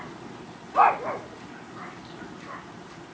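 A dog barks once, loudly, about half a second in, followed by a few faint yips, over a steady low background rush.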